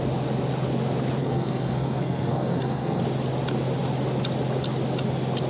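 Steady rush of a river with a few short, sharp clicks of a firm, sour fruit being chewed, most of them in the second half.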